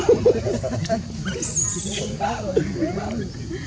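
A jumble of overlapping voices: short, bending squeaky calls and chatter, with a brief high whistle about halfway through.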